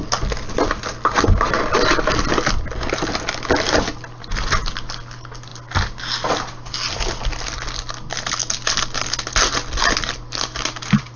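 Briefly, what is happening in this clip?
A cardboard hobby box of 2017 Panini Prizm football cards being opened and its foil card packs handled, with irregular crinkling, rustling and tearing throughout.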